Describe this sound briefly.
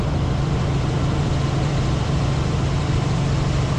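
Helicopter in flight: a loud, steady drone of the rotor and turbine engine with a strong low hum over a wide rushing noise.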